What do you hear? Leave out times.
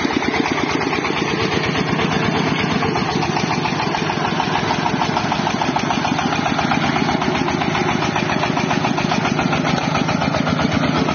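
Single-cylinder diesel engine of a two-wheel walking tractor running steadily while it pulls a trailer over rough ground, its open belt-driven flywheel and pulleys turning.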